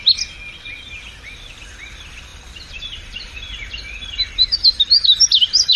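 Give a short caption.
Male painted bunting singing.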